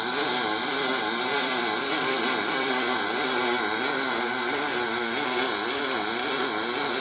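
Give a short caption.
Pulsed MIG welding arc on 5052 aluminum plate, from a Miller XMT304 with an Optima pulse box feeding 0.047 in 5356 wire in pure argon.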